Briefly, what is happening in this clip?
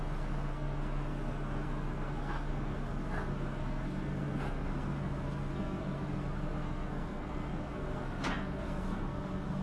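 Merlo 37.10 telehandler's diesel engine running steadily under load with a low hum, with a few faint clicks and knocks.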